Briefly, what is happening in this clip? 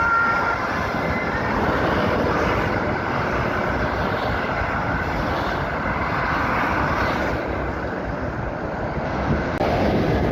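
Motorway traffic noise of tyres and engines.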